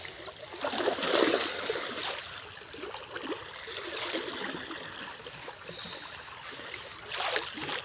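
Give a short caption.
Water splashing and churning as a person swims and thrashes through a stream.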